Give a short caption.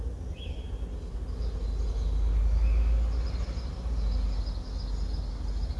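Outdoor background: a steady low rumble with scattered short bird chirps.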